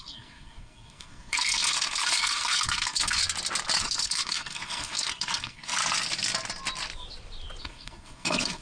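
Pebbles dropped and spread over the bottom of a rusty metal bucket: several seconds of dense clattering and clinking of stones on stone and metal. A couple of single knocks follow near the end.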